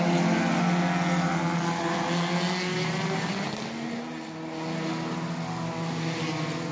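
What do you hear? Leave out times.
Race car engines revving hard as the cars pass one after another, the pitch climbing and falling with each gear change and lift of the throttle.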